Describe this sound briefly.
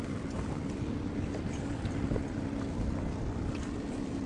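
Steady low rumble of wind and water on a small boat at sea.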